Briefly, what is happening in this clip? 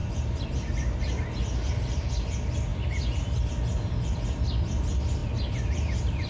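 Small songbirds chirping and calling on and off, many short high notes, over a steady low rumble and a faint hum.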